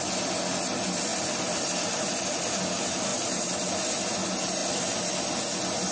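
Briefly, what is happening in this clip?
CO2 laser cutting machine running as it cuts a pattern in paper: a steady rushing of air with a low, even hum.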